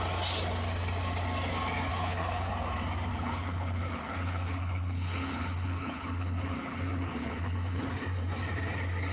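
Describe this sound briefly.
EMD GP40MC diesel locomotive pushing a commuter train away from the station, its engine working hard as it throttles up slowly, described as struggling to throttle up. Heavy wind rumble on the microphone runs under it.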